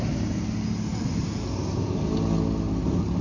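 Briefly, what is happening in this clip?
Motor vehicle engine running steadily.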